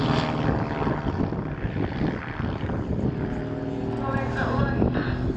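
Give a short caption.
Two Van's RV-7 light aircraft flying aerobatics in formation, their piston engines and propellers running hard.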